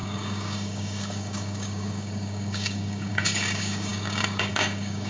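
Pages of a printed book being handled and turned by hand: soft paper rustles and two sharp clicks about four seconds in, over a steady low hum.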